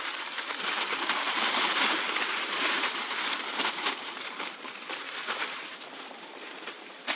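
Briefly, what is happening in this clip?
Dry leaf litter crunching and rustling as young monkeys scramble and tussle over it, with several louder crackling scuffs.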